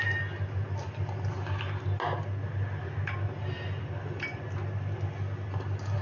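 Handfuls of chopped raw mango dropped into a pan of water, with soft plops and splashes and a few sharp clicks and knocks; the loudest knock comes about two seconds in. A steady low hum runs underneath.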